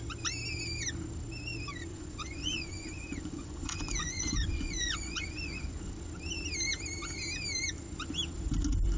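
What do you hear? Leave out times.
Peregrine falcon eyases cheeping in repeated clusters of short, high, arching chirps, the begging calls of chicks being fed. A few dull thumps from the nest box and a steady low hum lie beneath.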